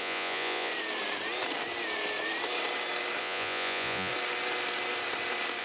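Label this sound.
chainsaw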